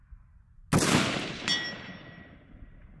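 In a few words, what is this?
rifle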